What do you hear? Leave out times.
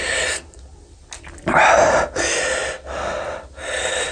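A man breathing hard in sharp, hissing gasps, about a dozen short breaths in irregular clusters, from the burn of the raw green chillies he is eating.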